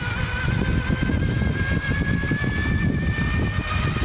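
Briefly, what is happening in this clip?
Ecospeed Electric Mountain Drive motor on a Trice tadpole trike whining under throttle on a hill climb, its pitch rising slowly and steadily as the trike accelerates uphill. A steady low rumble runs underneath.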